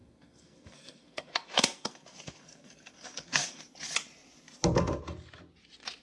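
Cardboard retail boxes and a white cardboard insert tray being handled as a GoPro 3.5 mm mic adapter is unpacked: scattered taps, light clicks and crinkling rustle. A short, louder low sound comes about four and a half seconds in.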